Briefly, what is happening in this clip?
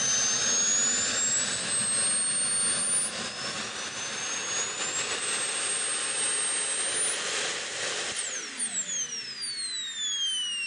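Model jet turbine of a large RC jet running on the ground.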